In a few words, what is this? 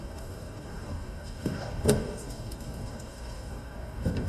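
push-pin rivet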